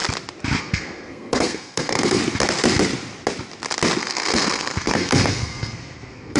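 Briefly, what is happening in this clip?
Aerial fireworks shells bursting: many sharp bangs in quick clusters, with a dense rattle of smaller pops and hiss between them.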